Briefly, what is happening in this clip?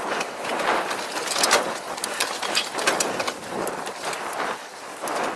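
Mongoose Tyax mountain bike rolling fast along a dirt road: tyres crunching over dirt and grit, with the bike rattling and clicking over bumps.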